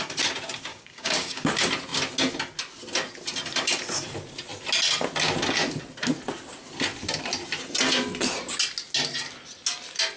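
Irregular metallic clicks, rattles and scrapes of a small front USB and audio port panel and its cables being handled and pulled out through a steel computer case.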